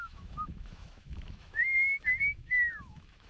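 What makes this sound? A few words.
human whistling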